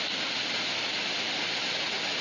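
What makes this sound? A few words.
water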